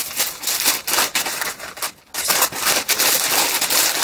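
Metallic gift-wrap paper crinkling and rustling as it is pulled open by hand, in dense crackly bursts with a short pause about two seconds in.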